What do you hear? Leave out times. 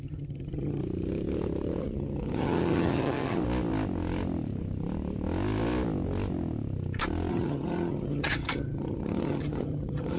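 Kawasaki KLX 150's single-cylinder four-stroke engine running under a rider on rough, muddy trail, heard close up.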